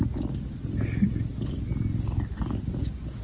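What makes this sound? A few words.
cat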